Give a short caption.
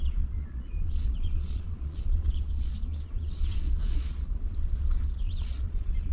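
Open-air lake ambience: a steady low rumble with frequent short clicks and small splashes, and a few faint bird chirps.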